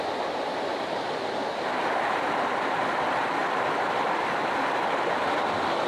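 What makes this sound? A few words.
river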